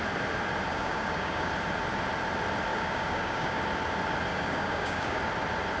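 Steady hum of stationary electric trains standing at a covered station platform, with a constant high-pitched whine over an even background noise and no change throughout.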